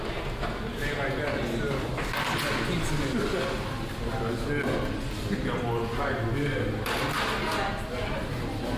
Schnellimbiss Atmo am frühen Abend, mtv bBeschallung, Bestellungen, Tablett sortieren, Türen schlagen
soundmap nrw: social ambiences/ listen to the people - in & outdoor nearfield recordings